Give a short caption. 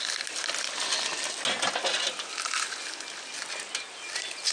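Crisp-skinned smoked rabbit being torn apart and shredded by hand over a metal plate: irregular crackling and tearing, with scattered sharp clicks.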